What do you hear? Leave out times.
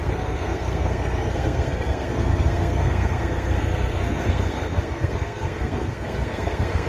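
Low, steady rumble of an idling vehicle engine.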